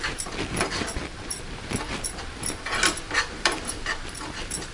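Stirring a pan of red garlic-chilli chutney on the stove: irregular clicks and scrapes of the utensil against the pan, a few a second, over the cooking mixture.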